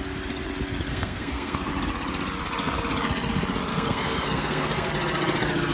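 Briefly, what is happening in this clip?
A motor engine droning steadily.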